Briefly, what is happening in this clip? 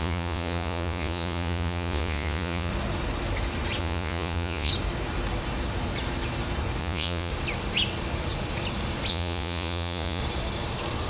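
A dove's wings flapping at a seed feeder, with short high chirps from small birds now and then, over a steady low rumble.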